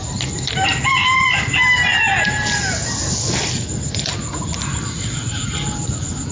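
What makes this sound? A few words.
rooster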